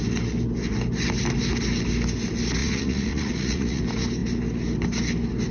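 Trading cards being slid and shuffled through the hands: faint, scattered card-on-card scrapes and soft flicks as they are sorted one behind another. A low steady hum runs underneath.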